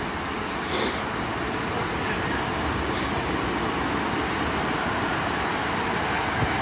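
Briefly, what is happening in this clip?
British Rail Class 150 diesel multiple unit moving through the station: a steady engine and wheel rumble that grows slightly louder, with a few brief high squeals.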